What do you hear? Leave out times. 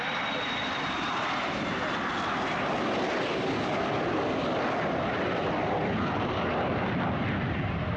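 Aircraft engine noise, loud and steady.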